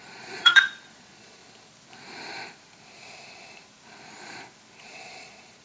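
BlackBerry Curve 8530 phone giving one short, sharp double-click blip with a brief ringing tone under a second in, as its ringtone list is scrolled. After that there are only a few faint, soft swells like breathing.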